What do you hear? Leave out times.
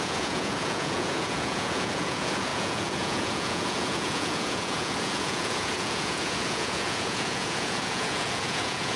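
Creek in flood after heavy rain: fast muddy floodwater rushing and churning through an eroded gully, a steady, unbroken rush of water.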